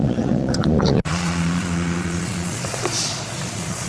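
Car cabin noise from a taxi, a low engine and road rumble with a sharp click, cut off suddenly about a second in. After it comes a quieter steady low hum with a faint click near the end.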